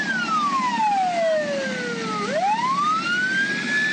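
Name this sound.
siren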